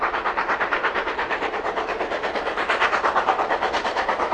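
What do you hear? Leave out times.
Steam-hauled train running on the line.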